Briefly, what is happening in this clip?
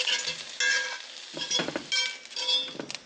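A metal fork scrapes and clinks repeatedly against a cast-iron skillet as seared octopus pieces are lifted out, each strike ringing briefly, while hot oil sizzles in the pan.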